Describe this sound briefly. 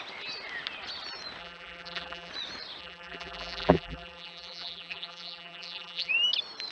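Small songbirds chirping and twittering in many short calls over outdoor background noise.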